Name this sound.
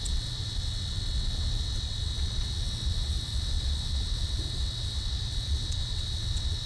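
electrical hum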